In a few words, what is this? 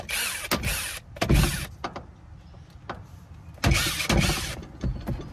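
power drill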